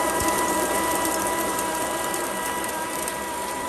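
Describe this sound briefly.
Belt-driven cast-iron corn grinding mill running under load as maize kernels pour into its feed throat, with a steady mechanical din and a constant high whine.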